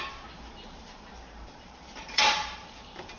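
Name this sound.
dishes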